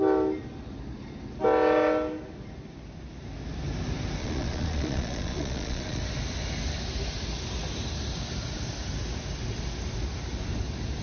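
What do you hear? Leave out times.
Lead diesel locomotive of a CSX freight (GE CW44AH) sounding its multi-note air horn.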